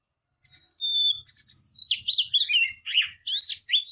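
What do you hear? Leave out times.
Oriental magpie-robin singing: two bouts of loud, varied whistled phrases.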